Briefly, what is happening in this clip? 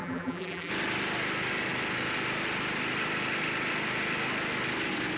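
Lawn mower engine running steadily while bagging leaves.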